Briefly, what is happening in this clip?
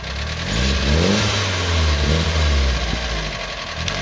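Nissan Silvia S15's four-cylinder engine idling.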